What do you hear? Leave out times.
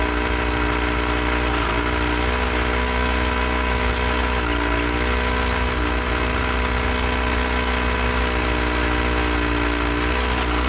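Corded rotary hammer drilling into a concrete slab.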